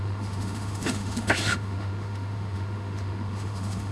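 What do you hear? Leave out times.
Small kitchen knife slicing through a tomato and tapping the bamboo cutting board: a few short soft cuts and taps.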